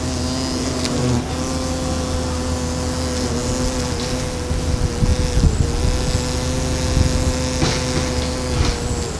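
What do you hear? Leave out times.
Paper wasps buzzing close to the microphone.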